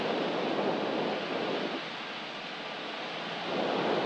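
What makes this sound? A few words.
light aircraft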